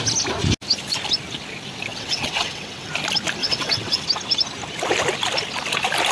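Shallow muddy water sloshing and splashing irregularly as a tractor standing in it is scrubbed by hand, with a run of short, high bird chirps between about a half and three and a half seconds in.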